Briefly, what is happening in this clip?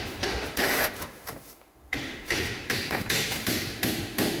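Mason's trowel scraping and pressing cement mortar into the joint along roof ridge tiles, in many short, irregular scraping strokes.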